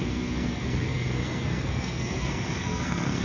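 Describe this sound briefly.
Street traffic passing close by: engines of a minibus, auto-rickshaws and motorcycles over a steady road rumble.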